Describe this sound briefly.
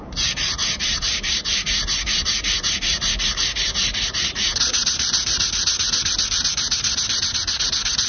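Fine-grit wet sandpaper on a foam block rubbed back and forth over a flat aluminum tag.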